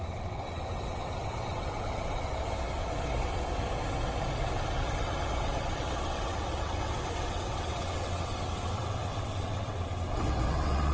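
John Deere cab tractor running under load with a disc mower cutting hay: a steady engine hum with an even hiss above it, growing louder about ten seconds in as the tractor and mower pass close by.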